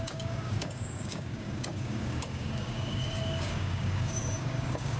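Steady low vehicle-engine rumble, with sharp irregular knocks of a cleaver chopping roast duck on a thick round chopping block.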